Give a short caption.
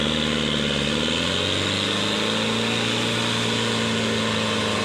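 Diesel truck engine revving hard.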